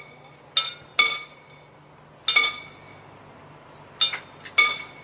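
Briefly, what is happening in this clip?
Passenger coaches rolling past on the rails and fading away.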